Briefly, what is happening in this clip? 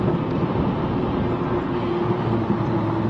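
Aventon Adventure e-bike in motion: a steady rush of wind and tyre noise, with a low hum that slowly drifts up and down in pitch.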